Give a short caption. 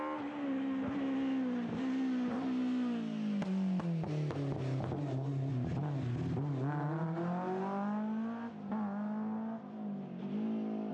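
BMW M3 E30 rally car's engine revving hard, its pitch climbing through the gears and dropping again several times as it brakes and accelerates, with short crackles from the exhaust when it lifts off.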